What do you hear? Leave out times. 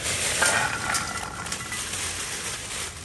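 Water trickling and pouring, in three stretches that begin and end abruptly.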